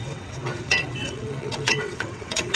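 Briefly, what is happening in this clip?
Adjustable wrench clicking against the gear-oil pipe union on a tractor's hydraulic distributor as the fitting is tightened.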